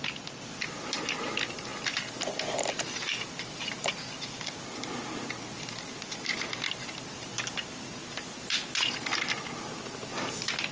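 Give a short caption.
Plastic joints and parts of a Transformers Masterpiece action figure clicking and snapping as it is turned and folded by hand toward its car form: irregular small clicks.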